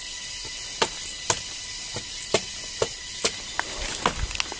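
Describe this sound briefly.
Machete blade chopping into a rotten fallen log.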